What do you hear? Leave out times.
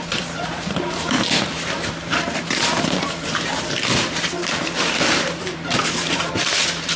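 Packing tape being peeled and torn off a cardboard parcel and the box flaps pulled open: an irregular series of sharp scratchy rips and cardboard scrapes.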